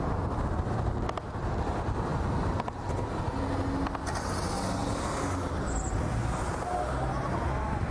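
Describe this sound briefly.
Loud, continuous street noise from a crowd at night.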